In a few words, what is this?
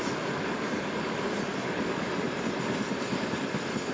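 freight train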